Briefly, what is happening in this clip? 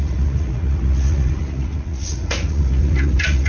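A steady low droning hum and rumble, the kind reported as a mysterious sound in the sky.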